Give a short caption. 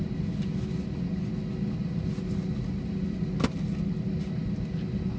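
Airbus A321-200 cabin noise on the ground with the engines running.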